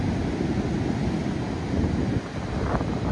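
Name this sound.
wind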